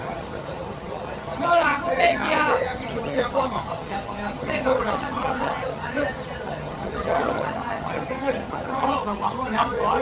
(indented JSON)
{
  "title": "Chencuokeng River, Sanzhi Dist., New Taipei City - Stream",
  "date": "2012-06-25 12:19:00",
  "description": "Stream, Beside streams, Traffic Sound\nZoom H4n+Rode NT4 ( soundmap 20120625-32)",
  "latitude": "25.25",
  "longitude": "121.52",
  "altitude": "96",
  "timezone": "Asia/Taipei"
}